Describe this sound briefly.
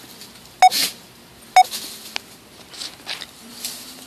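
Dogs playing.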